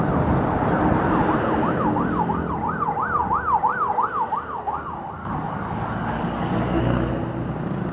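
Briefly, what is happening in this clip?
Steady road and wind rush from riding along on a motorcycle.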